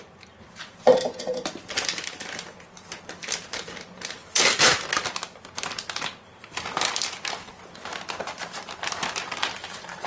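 Plastic bag of grated cheese crinkling and rustling as it is handled, in uneven bursts, loudest about a second in and again near the middle.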